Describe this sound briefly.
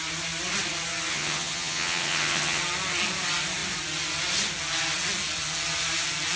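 Quadcopter's electric motors and propellers buzzing steadily as it hovers.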